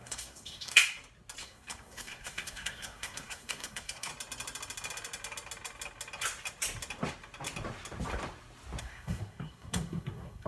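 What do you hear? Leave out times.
A can of sliced carrots being opened with a hand can opener.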